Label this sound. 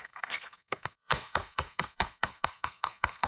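rooster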